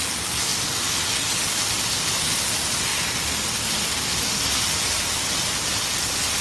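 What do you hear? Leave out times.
Chicken breast frying in a pan, a steady sizzle that runs on without a break.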